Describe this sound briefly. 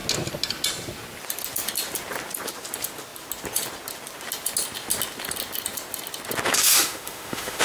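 Steel Allen key and 13 mm wrench clicking and clinking on the nuts and screws of a pump case as they are undone, with small metal parts being handled. Three louder metallic knocks stand out among the ticks.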